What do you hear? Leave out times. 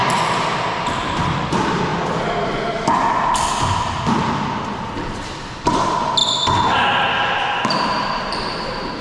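Racquetball rally in an enclosed court.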